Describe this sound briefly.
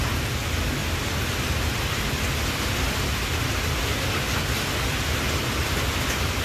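Steady hissing noise.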